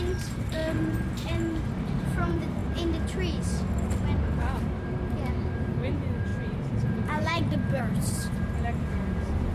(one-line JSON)
{"title": "Schenkkade, Binckhorst, Den Haag - TL-Interviews#2, Binckhorst. Den Haag", "date": "2012-05-25 12:51:00", "description": "Interviews about surrounding sounds on Schenkviaduct. Binckhorst. Den Haag", "latitude": "52.08", "longitude": "4.33", "altitude": "1", "timezone": "Europe/Amsterdam"}